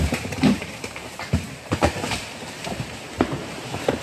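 Someone moving through dry leaves and undergrowth while carrying the camera: irregular rustling with many sharp crackles and knocks.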